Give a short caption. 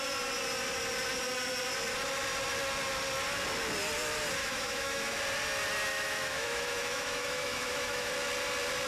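Hermit micro quadcopter's motors and propellers whining close up, heard from its onboard camera, the pitch wavering with the throttle.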